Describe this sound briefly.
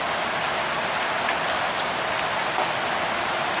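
Steady rain falling: an even, hissing wash of drops, with now and then a single louder drop ticking.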